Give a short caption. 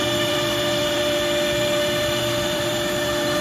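CNC router spindle running steadily as its bit mills a cam clamp out of 1/2-inch MDF: a constant whine over the cutting noise.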